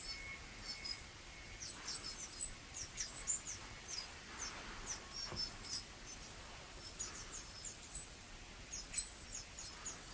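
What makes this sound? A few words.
tablet speaker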